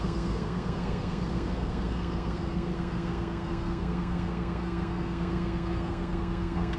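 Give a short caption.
Steady low mechanical hum made of two held tones over a background of outdoor noise.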